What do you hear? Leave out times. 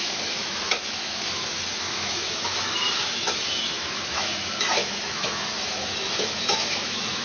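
Onions and drumstick pieces sizzling steadily in hot oil in a frying pan, with a steel slotted spatula scraping and clicking against the pan now and then as they are stirred.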